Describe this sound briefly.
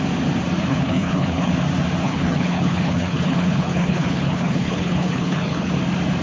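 Steady low mechanical hum of running machinery, with two steady low-pitched tones under a constant wash of noise and no sudden knocks or changes.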